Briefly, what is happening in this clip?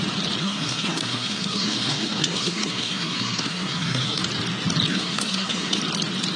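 Steady trickling and splashing of water from a small bird-bath fountain, with scattered light ticks throughout.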